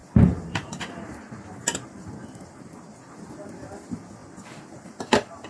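A few sharp knocks of cookware as cauliflower stuffing is scraped out of a kadhai onto a plate with a spatula: one loud knock about half a second in, then a few fainter taps.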